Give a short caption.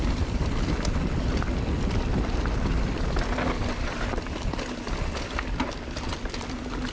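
Wind buffeting the camera microphone during a fast mountain-bike descent, over the rumble of the Giant Trance 3's knobby tyres on dirt and rocks. Frequent small clicks and rattles from the bike's chain and parts run through it.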